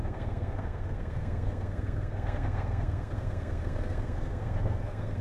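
Motorcycle engine running steadily with a low, even drone.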